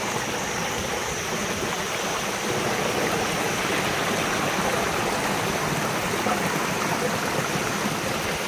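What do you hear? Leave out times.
Water running steadily through a stepped garden channel, spilling over a series of small concrete weirs.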